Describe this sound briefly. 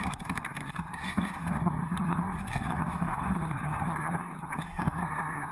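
Skis sliding over soft, tracked-up snow: a continuous scraping rush, muffled and rumbling through the GoPro Hero2's waterproof housing.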